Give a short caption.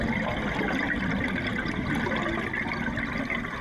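Underwater water noise heard through a camera's waterproof housing.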